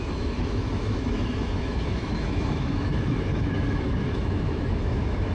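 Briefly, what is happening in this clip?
VR Sm2 electric commuter train passing close by, its wheels rumbling on the rails and growing louder as the cars come alongside.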